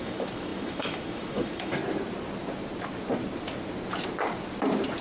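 A handful of sharp clicks and light knocks from a hex key and metal parts as the screws holding a motor to an AndyMark Toughbox gearbox are tightened down, the loudest two near the end.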